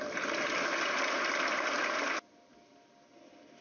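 Spectators applauding a won point, a dense even clapping that cuts off abruptly about two and a half seconds in, leaving a quiet arena background.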